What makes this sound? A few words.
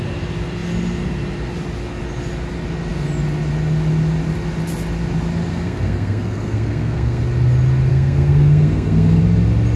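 vehicle engine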